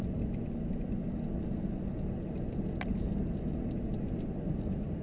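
Steady low rumble of a car's engine and tyres heard from inside the cabin while driving, with a single sharp click about three seconds in.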